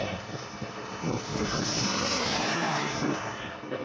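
Car engine with road and tyre noise, building to its loudest about two to three seconds in over a steady low engine note.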